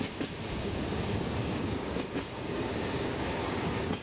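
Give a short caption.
VT614 diesel multiple unit running along the line, heard on board: a steady rumble of the moving train with wheels clicking over the rail joints.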